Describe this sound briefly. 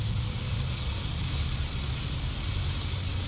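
Petrol (liquid-fuel) camping stove burning at full strength after priming, its flame now turned from yellow to blue: a loud, steady rushing noise with a low rumble.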